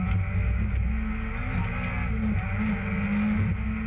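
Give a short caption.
Citroën Saxo VTS rally car's 1.6-litre four-cylinder engine driven hard, heard from inside the cabin, loud and continuous, its pitch rising and falling with the revs through the stage.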